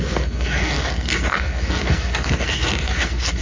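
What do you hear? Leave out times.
Hands rummaging in the front zip pocket of a vinyl Loungefly mini backpack and pulling out its white packing stuffing: soft rustling and scraping with a few light clicks.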